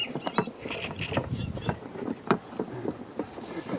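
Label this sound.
rustling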